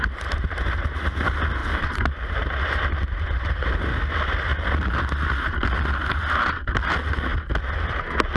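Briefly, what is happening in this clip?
Steady rushing noise of a cross-country ski gliding over packed snow, heard through a camera mounted on the ski, with low wind rumble on the microphone.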